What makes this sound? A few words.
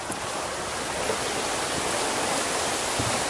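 water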